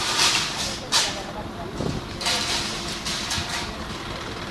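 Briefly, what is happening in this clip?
Tracked bomb-disposal robot crawling over grass, its drive motors running with a steady hum under onlookers' voices.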